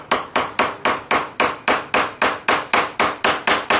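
A hammer striking a wood chisel in quick, even blows, about four a second, chopping the outline of a small mortise in a solid wood block. This is the first cut, made across the grain so the wood does not split.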